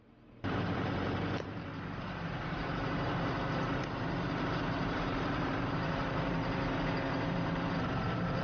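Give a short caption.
Farm tractor engine running steadily, heard from inside the closed cab while driving.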